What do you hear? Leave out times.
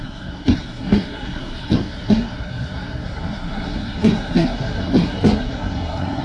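JR East E217-series electric train pulling away and gathering speed.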